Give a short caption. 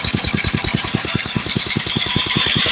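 Engine of a homemade scrap-built tractor running with a rapid, even firing pulse, its belt and pulley drive spinning.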